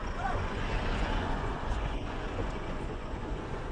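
Steady low rumble of heavy truck engines running nearby, with a rushing swell of traffic noise about half a second in.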